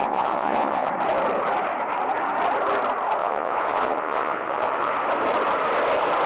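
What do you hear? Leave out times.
Mikoyan MiG-29's twin Klimov RD-33 turbofans at full display power: loud jet noise with tones sliding in pitch as the jet moves past.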